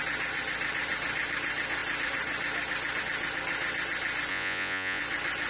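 Portable band sawmill running: a steady, even machine noise with no let-up.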